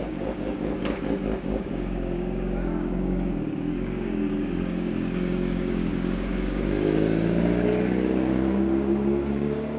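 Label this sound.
vehicle engine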